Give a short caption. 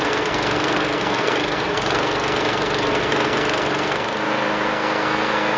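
Weed Eater push mower's small engine pull-started and running on straight starting fluid in the fuel tank: two short cranking pulls.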